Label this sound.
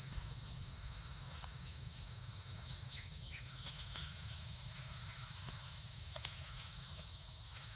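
insects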